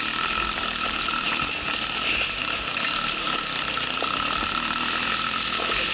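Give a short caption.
Electric enduro motorcycle being ridden: the steady whine of its electric motor and drivetrain, with a rattling of chain and gears, over the noise of the ride.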